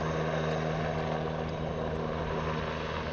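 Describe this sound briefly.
Eurocopter Tiger attack helicopter flying overhead, its rotor beat and twin turboshaft engines loud and continuous, the pitch wavering slightly up and down as it banks and turns.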